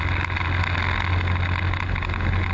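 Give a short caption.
Light aerobatic plane's piston engine and propeller droning steadily, heard from inside the cockpit. A hissing rush of air swells and fades several times during the manoeuvres.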